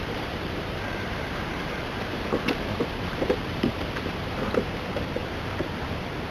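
North American river otters scrambling and tussling on a wooden boardwalk: a quick run of sharp clicks and taps about two and a half seconds in, tailing off over the next two seconds, over a steady hiss.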